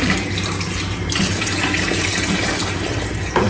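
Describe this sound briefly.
Water being poured from a steel tumbler into a kadai of fried masala paste, a steady splashing pour.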